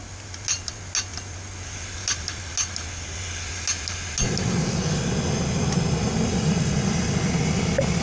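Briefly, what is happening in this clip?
A few sharp metallic clicks and clinks as a backpacking gas canister stove is handled.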